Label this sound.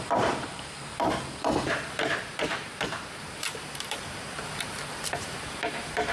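bamboo chopping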